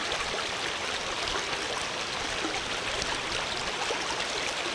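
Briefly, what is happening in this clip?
Steady rush and babble of running stream water.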